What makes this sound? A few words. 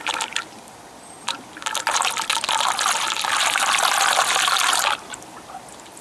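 draining water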